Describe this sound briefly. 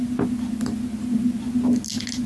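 Clear adhesive tape pulled from a desk tape dispenser, torn off and crinkled as it is wrapped by hand: a few sharp crackles and clicks.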